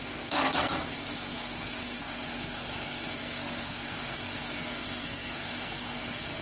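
Onion paste sizzling steadily in an iron karahi, with three quick metal knocks about half a second in from the steel ladle striking the pan.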